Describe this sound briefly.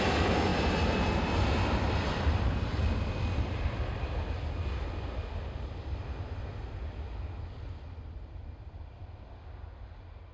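Airbus A319 twin jet engines at takeoff power.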